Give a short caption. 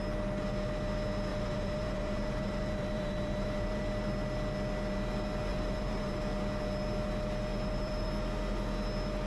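MD500E helicopter's turbine engine and rotor running steadily after landing, heard from inside the cabin: an even rush with a constant high whine over it.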